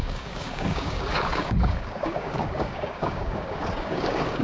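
Fast spring-melt river current rushing and splashing, with irregular splashes and two dull thumps. The louder thump comes about one and a half seconds in.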